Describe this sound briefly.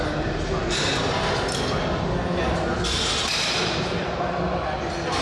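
Metal clanks of a loaded barbell row bar and its plates in a busy gym.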